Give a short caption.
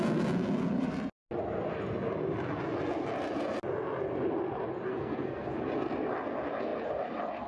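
Loud jet noise from an F-22 Raptor's twin afterburning turbofans as it passes overhead: a steady, dense rushing sound.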